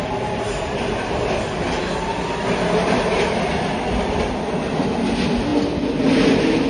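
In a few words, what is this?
train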